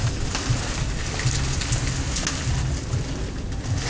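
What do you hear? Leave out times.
Low, steady rumbling ambience with scattered rustles and clicks.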